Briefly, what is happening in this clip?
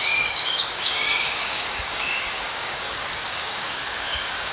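Several songbirds chirping and trilling in the forest, with many short calls and repeated rapid trills throughout.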